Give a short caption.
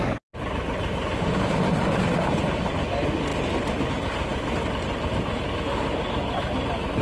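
Hino 500 concrete mixer truck's diesel engine running steadily at a building site pour.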